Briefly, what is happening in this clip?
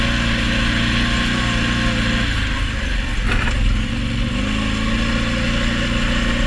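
ATV engine running steadily under way.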